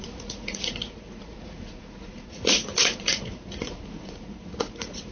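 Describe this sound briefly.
Scattered sharp plastic clicks from fingers turning the dials of a combination code lock on a bag's zipper pocket.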